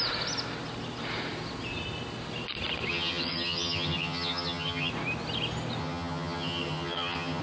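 Birds chirping in short, repeated calls over a steady low background noise, with one sharp click a little under two and a half seconds in.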